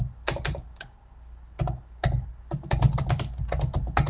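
Computer keyboard being typed on: a few spaced keystrokes, then a quicker run of keys in the last second or so.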